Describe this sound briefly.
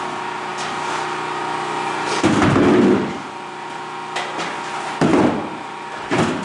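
A stepladder being handled and set down on a wooden floor: several knocks and clunks.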